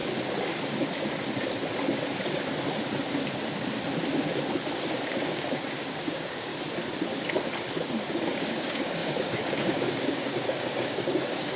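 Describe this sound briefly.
River water flowing with a steady rush of running water.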